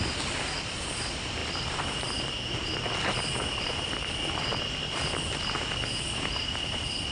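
Night insects calling: a steady high cricket trill, with a fainter pulsing call above it a few times a second and a higher pulse about once a second. Scattered light footsteps on the forest floor.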